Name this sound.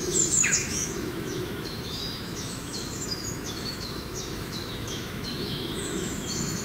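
songbirds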